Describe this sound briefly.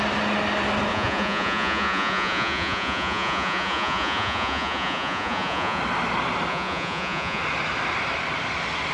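Jet airliner's engines during a landing.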